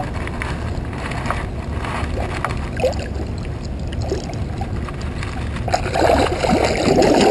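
A hooked fish splashing hard at the surface close to the bank, starting about five and a half seconds in and growing loud. Before that there are only a few faint clicks and knocks from the fishing rod and gear being handled.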